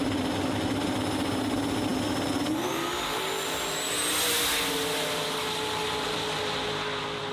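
Drag-race car engine running at high revs: it holds one pitch for about three seconds, then revs up and holds a higher pitch. A high whine rises with it.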